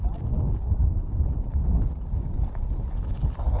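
Wind buffeting the microphone of a camera on a mountain bike, a loud uneven low rumble, with tyre noise and the odd knock as the bike rolls over a rough dirt track.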